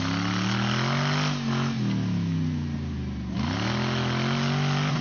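V8 engine of a Suzuki off-roader revving hard under load as it claws up a steep bank. The note climbs and holds high, drops off about three and a half seconds in, then climbs again.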